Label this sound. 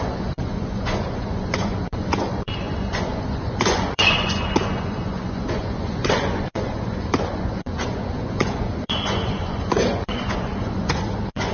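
catcher's mitt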